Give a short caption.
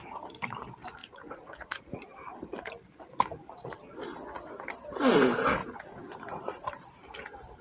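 Chewing and small clicking mouth sounds of people eating rice by hand, faint and scattered.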